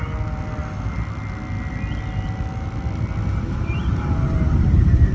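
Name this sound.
RC plane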